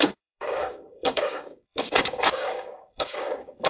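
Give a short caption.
Small magnetic balls clicking and snapping together as strips of them are pressed onto a slab of balls. The clicks come in quick clusters of two to five, with a short rattle after some of them and brief pauses between.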